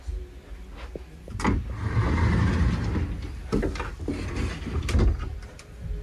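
A closet door being pushed open by hand: three sharp knocks spread through, and a brief rubbing slide about one and a half seconds in, over a low rumble.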